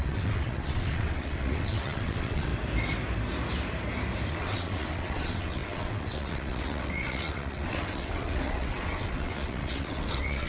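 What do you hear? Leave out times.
Double-stack intermodal freight cars of a CSX container train rolling past close by: a steady, loud rumble of steel wheels on the rails, with clicking as the trucks pass over the track.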